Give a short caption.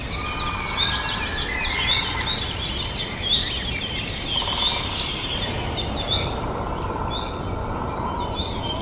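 Small birds chirping and twittering over a steady outdoor hiss.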